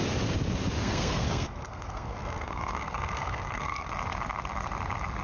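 Hurricane-force wind and driving rain buffeting the microphone. About one and a half seconds in it cuts abruptly to a quieter, steady noise, and loud noise returns just before the end.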